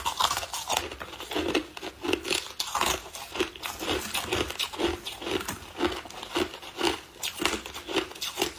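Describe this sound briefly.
Hard clear ice being bitten and chewed.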